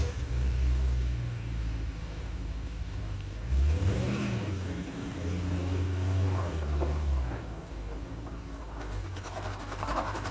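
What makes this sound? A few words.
car engine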